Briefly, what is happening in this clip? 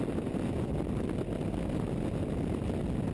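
Freefall wind rushing over the camera microphone: a loud, steady, low rush of air with no break.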